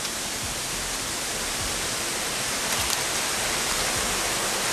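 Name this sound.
stream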